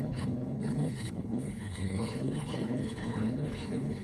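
Toyota 2JZ straight-six in a modified Datsun Z drag car running, its revs rising and falling gently every second or so.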